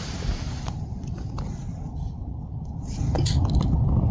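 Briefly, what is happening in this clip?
Footsteps crunching and crackling through dry fallen leaves.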